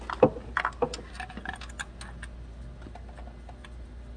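Small metallic clicks and clinks from a spark plug starter tool and a spark plug being threaded by hand into the plug well. A cluster comes in the first two seconds, with the sharpest click about half a second in, and fainter ticks follow.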